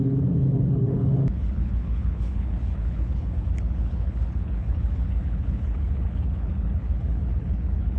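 Motorboat engine noise on a busy waterway: a steady engine hum that stops abruptly about one and a half seconds in, leaving a low, steady rumble.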